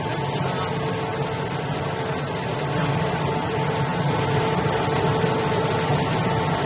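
Servo-driven printing machine running: a steady mechanical hum with a constant high whine, growing slightly louder about two and a half seconds in.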